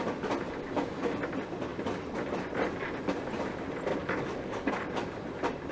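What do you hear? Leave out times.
Wheels of the 1920 steam switcher Hocking Valley Scenic Railway no. 3 rolling over the rails, heard from the locomotive's pilot: a steady rumble with a clickety-clack of wheels over rail joints.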